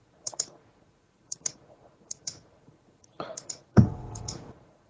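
Computer mouse clicking about once a second, each click a quick double tick of button press and release, as Greek letters are entered one by one via on-screen buttons. A brief, louder dull noise comes about four seconds in.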